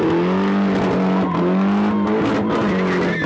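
Nissan 240SX doing a burnout: the engine is held high in the revs, its pitch wavering slightly up and down, while the rear tyres spin and squeal on the pavement.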